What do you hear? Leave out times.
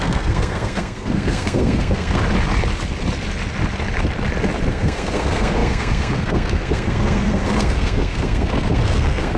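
Wind buffeting the microphone over the running noise of a Trek Fuel EX 7 mountain bike rolling along a forest singletrack, its tyres on dirt with scattered knocks and rattles as it goes over bumps.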